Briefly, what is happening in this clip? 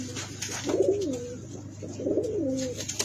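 Domestic pigeon cooing.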